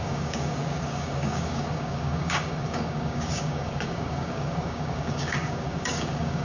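Metal spatula stirring mushroom curry in a kadhai, wet scraping with about six sharp clinks of the spatula against the pan. A steady low hum runs underneath.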